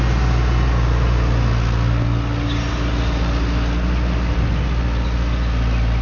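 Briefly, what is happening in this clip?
An excavator's diesel engine running steadily.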